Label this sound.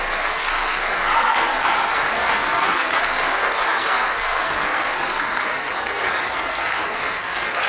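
audience applause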